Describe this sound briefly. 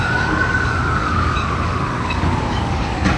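Siren wailing slowly.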